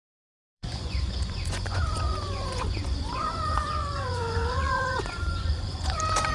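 Domestic cat giving long, drawn-out warning yowls, several in a row, each sliding slowly down in pitch. It is the threatening yowl of an angry cat facing a dog at close quarters. The yowls begin after about a second of silence.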